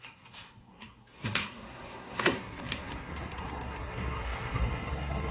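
Small latch clicks, then a hotel window being pushed open. The noise of the street below pours in suddenly and goes on as a steady rumble that keeps growing louder, with another knock a second later.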